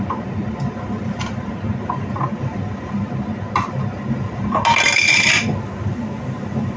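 Lidded frying pan of shakshuka tomato sauce simmering on a gas burner, with a steady low hum and scattered small ticks. A short, loud clatter comes about four and a half seconds in.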